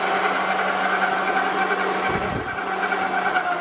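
Meuser M1 L centre lathe running under power with a steady mechanical whine, with a brief low bump about halfway through. Near the end the pitch begins to fall as the machine starts to slow.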